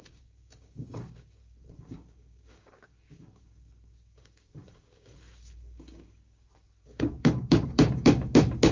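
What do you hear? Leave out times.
Cobbler's hammer beating the leather sole of a golf shoe held on a metal last stand, setting the glued sole down.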